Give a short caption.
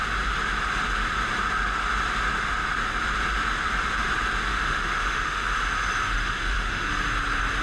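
Wind rushing loudly over a GoPro on a KTM 390 motorcycle at track speed, over the note of its single-cylinder engine.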